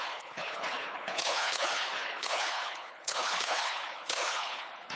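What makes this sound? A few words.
pistol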